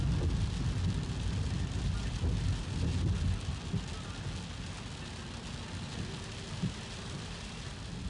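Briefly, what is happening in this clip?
Heavy rain and road noise heard from inside a moving car's cabin: a steady low rumble of tyres on the wet road and engine, with rain pattering on the windshield.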